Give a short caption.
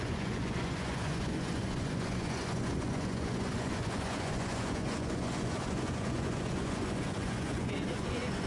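Steady wind noise on the microphone of a moving vehicle, mixed with engine and tyre noise of surrounding road traffic.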